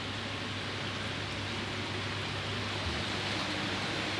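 Steady rushing and splashing of water, as from the filtration and aeration of koi holding tanks, over a low steady hum. A brief low knock about three seconds in.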